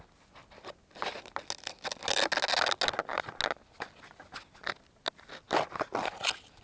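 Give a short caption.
Fingers rubbing and scraping over a small camera's body right at its microphone.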